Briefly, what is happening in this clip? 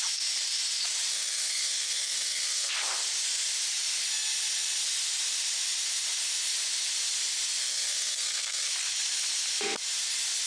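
Steady hiss of airflow and air-conditioning noise in the cockpit of an Airbus A320 in the climb.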